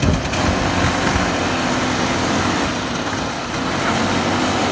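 Go-kart engines running as several small karts circle the track, a steady hum that grows slightly louder near the end as karts come closer.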